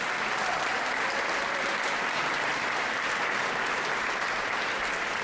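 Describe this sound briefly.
Audience applauding steadily.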